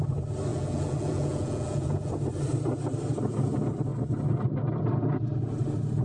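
Motorcycle engine running steadily while riding at road speed, with wind noise on the microphone.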